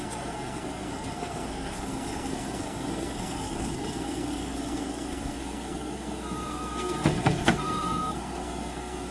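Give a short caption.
Case TV380 compact track loader's diesel engine running steadily as it pushes dirt.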